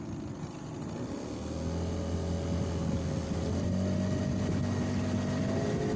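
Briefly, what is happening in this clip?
Small outboard motor driving a boat, speeding up as the boat gets under way.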